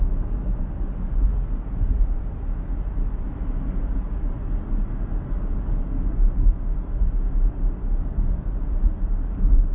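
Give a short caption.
Steady low rumble of road and tyre noise from a car driving at highway speed.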